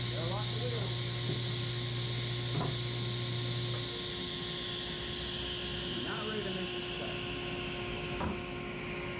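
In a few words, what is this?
table saw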